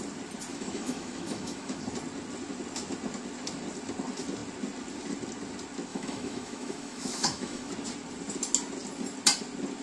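Hand mixing flour and chutney in a steel bowl: dry rubbing and scraping with light clicks against the steel, over a steady low background noise. A couple of sharper clinks come near the end as a spoon strikes a steel bowl.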